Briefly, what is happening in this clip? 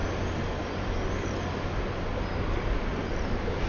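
Outdoor ambience of an open city square.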